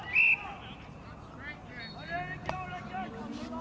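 A referee's whistle gives one short, loud blast about half a second in, followed by voices shouting across the pitch.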